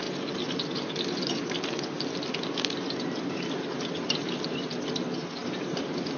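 Dough pieces deep-frying in a large wok of hot oil: a steady sizzle with many small, sharp crackles and pops, over a steady low hum.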